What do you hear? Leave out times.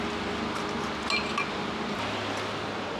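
Hollow aluminium bike-stand tubes clinking as they are set upright against a concrete wall: four light knocks.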